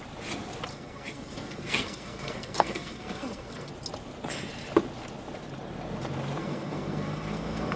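Cabin noise of a four-wheel-drive on an unsealed dirt road: a steady rumble with scattered knocks and rattles, the sharpest about three and five seconds in. The engine note builds toward the end.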